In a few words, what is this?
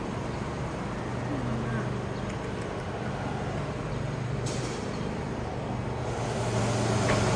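traffic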